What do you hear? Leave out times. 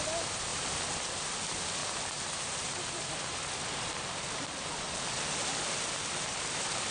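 Steady rushing of floodwater pouring into a washed-out roadbed.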